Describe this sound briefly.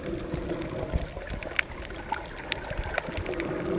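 Underwater sound picked up by a submerged camera over a coral reef: a steady crackle of many small clicks.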